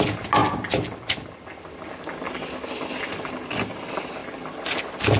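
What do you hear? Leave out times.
Wooden pestle pounding red chilies, garlic and fish in a wooden mortar.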